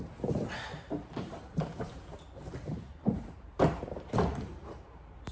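A person in a cotton gi shifting and lying back on vinyl-covered mats while moving a plastic chair with metal legs: a run of irregular thumps, knocks and rustles. The sharpest knock comes about three and a half seconds in.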